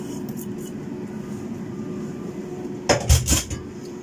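A steady low hum, then about three seconds in a short burst of knocks and clatter as kitchenware is handled on the counter.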